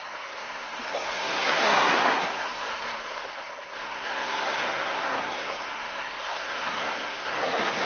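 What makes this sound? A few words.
waves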